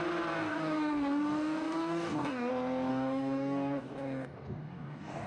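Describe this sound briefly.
Rally cars at full throttle on a tarmac stage, one after another.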